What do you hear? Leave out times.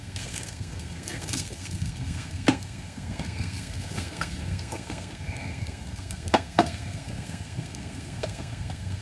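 Khajoor dough pieces deep-frying in a wide pan of hot oil over a fire: a steady bubbling sizzle with a low rumble beneath.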